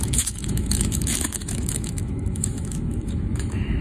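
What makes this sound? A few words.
card pack wrapper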